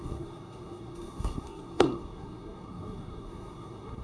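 A plastic bag and a clear plastic cup handled inside a plastic bucket, with soft plastic rustles and one sharp knock about halfway through as the cup is let go into the bucket.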